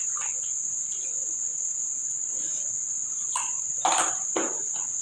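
Steady high-pitched chirring of insects, with a few loud chewing sounds from about three and a half to four and a half seconds in.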